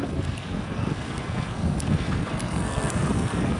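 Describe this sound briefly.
Wind buffeting the microphone of a camera on a mountain bike ridden fast over a bumpy grass-and-dirt track. The ride makes a heavy, steady rumble.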